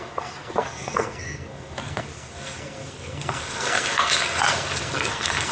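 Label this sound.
liquid stirring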